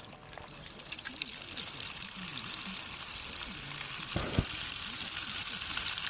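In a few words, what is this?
frying butter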